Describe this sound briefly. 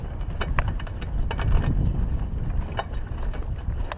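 Raleigh Ascent mountain bike rattling over a rough dirt track: irregular sharp clicks and rattles from the bike, over a steady low rumble.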